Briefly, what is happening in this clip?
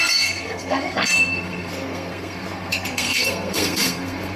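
A metal spoon stirring vegetables in liquid in a stainless steel pot.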